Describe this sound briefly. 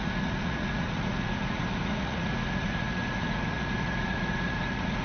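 Pierce fire engine's diesel engine running with its fire pump engaged, giving a steady low drone.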